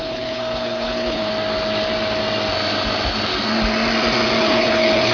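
Vacuum cleaner running steadily with a steady tone over the rush of air, its hose nozzle sucking on the string of a dog's rope toy. A fainter lower hum comes in about three and a half seconds in.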